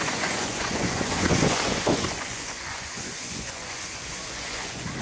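Skis hissing and scraping over packed snow, with wind rushing over the microphone of a moving camera. Louder in the first two seconds, easing off in the middle, and rising again near the end.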